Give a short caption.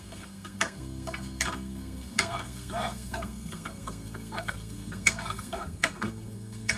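Diced ham and bacon with onion sizzling in a frying pan while a wooden spoon stirs it, with irregular clicks and scrapes of the spoon against the pan.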